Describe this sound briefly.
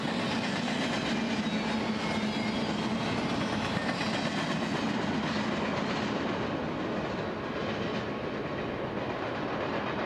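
Double-stack intermodal container train's wheels clattering along the rails as its last cars pass and roll away.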